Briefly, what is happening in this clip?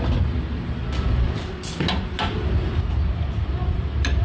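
Scattered clicks and clinks of a metal spoon against oyster shells and the air fryer's metal basket as scallion oil is spooned onto the grilled oysters, over a steady low hum.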